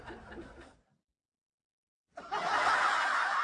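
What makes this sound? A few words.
laughter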